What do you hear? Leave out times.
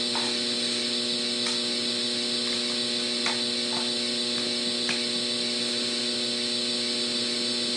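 Steady electrical hum with several fixed tones, and a few faint clicks now and then.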